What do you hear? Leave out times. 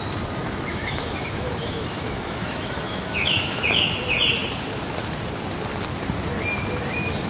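Birds chirping in scattered groups of two or three short calls over a steady hiss like rain.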